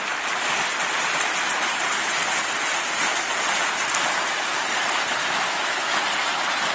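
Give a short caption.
Shallow creek water running over a smooth granite slab and a gravelly bed.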